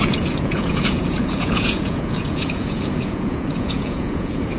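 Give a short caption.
Shallow seawater sloshing and trickling around reef rocks and seagrass. It is a steady low rush with scattered faint clicks.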